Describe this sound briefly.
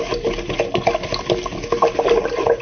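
Wooden spoon stirring coarse salt and hot water in a glass mason jar: a steady run of irregular scrapes and knocks against the glass, with water swishing, as the salt is dissolved for a brine.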